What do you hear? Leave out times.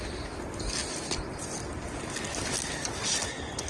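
Dry branches and twigs being handled and pulled from a brush pile: rustling with several sharp snaps and cracks.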